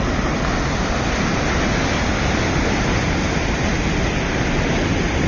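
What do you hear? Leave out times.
Small waves breaking and washing over a sandy, rocky shore: a steady rush of surf that swells a little now and then.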